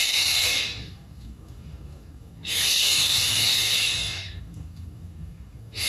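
A woman breathing audibly in rhythm with bicep curls against a resistance band: three long breaths, about three seconds apart.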